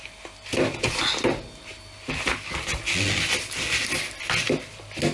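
A scouring sponge scrubbing the stainless-steel top of a gas hob around the burner holes, a rubbing scratch broken by several sharp knocks.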